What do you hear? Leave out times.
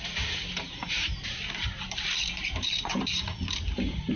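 Hand socket ratchet wrench clicking in irregular runs as it turns bolts on a John Deere tractor's rear PTO housing, with occasional metal taps from the tools.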